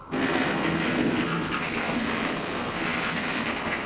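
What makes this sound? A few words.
wind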